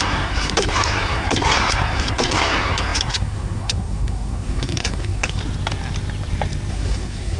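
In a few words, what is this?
rifle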